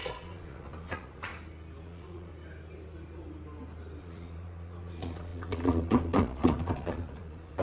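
Steel dishes and utensils clinking at a stainless-steel kitchen sink: a few single clinks early, then a quick run of knocks about five and a half seconds in as vegetable scraps are scraped from a glass bowl into a plastic bin, and a few more clinks near the end. A steady low hum runs underneath.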